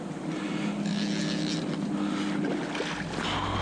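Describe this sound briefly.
Flowing creek water and wind on the microphone, with a few splashes from a hooked fish thrashing at the surface.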